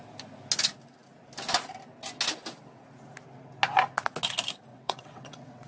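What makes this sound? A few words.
kitchen clatter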